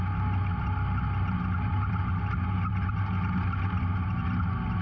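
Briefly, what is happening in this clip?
Off-road vehicle's engine running steadily while being ridden, heard from on board.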